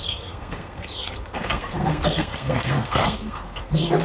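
A Rottweiler making short, low vocal sounds as it jumps up at a leash, with the sounds coming more thickly in the second half.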